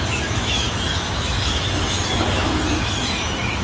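Many faint, short bird chirps scattered throughout, from a flock of unseen birds, over a steady low background hum.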